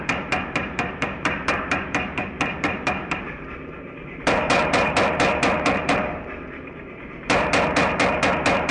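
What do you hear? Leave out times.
Power hammer forging a white-hot steel bar.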